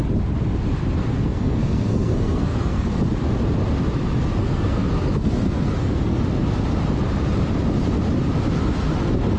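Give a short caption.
Steady road and wind noise of a car on the move: an even, deep rumble with a faint whine above it that holds throughout.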